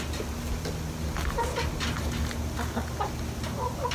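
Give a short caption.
Backyard hens clucking quietly in short, scattered calls, with a few light ticks, over a faint steady low hum.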